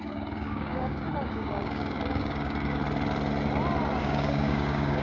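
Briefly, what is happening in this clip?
Helicopter flying low overhead.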